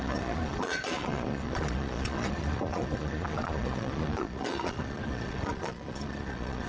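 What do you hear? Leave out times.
Metal cookware handled and packed away: a stainless pan and its lid clinking.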